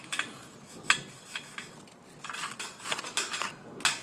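Sheet-metal Z-bar flashing being handled: a few sharp metallic clicks and taps, with a stretch of scraping a bit past the middle as the overlapped pieces rub together.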